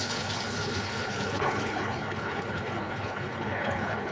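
Hot fat sizzling steadily in a frying pan, with one sharp click about one and a half seconds in.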